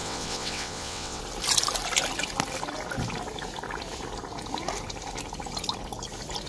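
Water poured from a clay pot into a ceramic bowl and tipped bowlful by bowlful into an aluminium pot of potato-and-pea curry, measuring the water for a pulao. There is a louder splash about two seconds in.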